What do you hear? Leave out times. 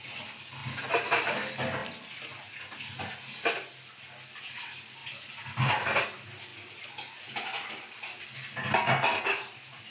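Perforated steel skimmer scraping and clanking against a metal kadhai as fried green chillies are scooped out onto a steel plate, in irregular strokes with short pauses between them. A steady low hum runs underneath.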